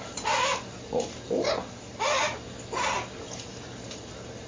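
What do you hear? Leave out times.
Amazon parrot bathing in a metal water bowl, beating its wet wings in the water. A few separate splashes come early.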